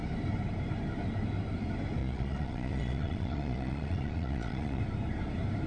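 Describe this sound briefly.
Steady low drone of a bus's diesel engine and road noise heard from inside the passenger cabin while crawling in heavy traffic.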